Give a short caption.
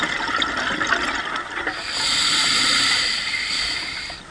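Scuba diver breathing underwater through a regulator, heard faintly.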